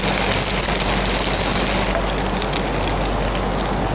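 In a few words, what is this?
frying pan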